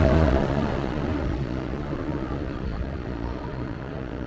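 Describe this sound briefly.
Road traffic beside the pavement: a car passes close by.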